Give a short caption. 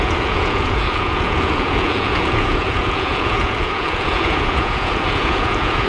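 Steady wind rush on the microphone.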